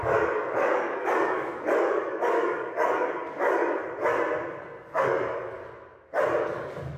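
A young dog barking repeatedly and steadily, about one bark every two thirds of a second, with a pause before a last bark near the end. The barks echo in a bare room. It is the bark-and-hold indication of a protection-training search, the dog barking at the helper it has found.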